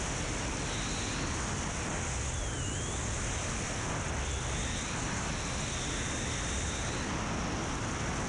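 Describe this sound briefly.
Loud, steady rush of wind on a camera microphone in skydiving freefall, with a thin high whistle that wavers and dips in pitch.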